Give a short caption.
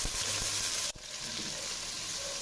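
Diced potatoes sizzling in hot oil in a frying pan as they are tossed and stirred.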